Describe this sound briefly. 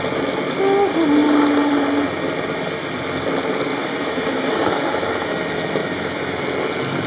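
Toy washing machine running: its small battery motor and drum whirring and rattling steadily during the wash cycle.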